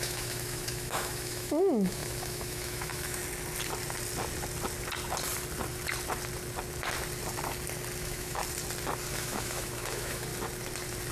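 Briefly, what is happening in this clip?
Pork pieces sizzling steadily on an electric tabletop grill over a steady hum, with close eating sounds: many small clicks of chopsticks and chewing.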